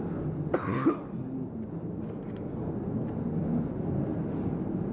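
TAT industrial ceiling fan with a stamped steel motor and heavy steel blades running on high, nearing full speed: a steady whoosh of moving air over motor hum. A short cough about half a second in.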